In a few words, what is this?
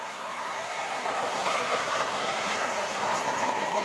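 freight train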